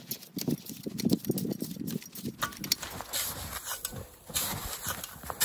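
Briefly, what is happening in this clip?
Footsteps trudging through deep, light powder snow: a run of irregular soft crunches.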